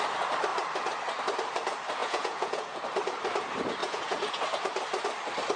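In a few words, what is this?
passenger train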